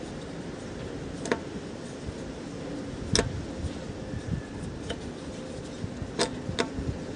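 Screwdriver unscrewing a screw from a car tyre's tread: a handful of sharp metal clicks, the loudest about halfway through, over a steady low background rumble.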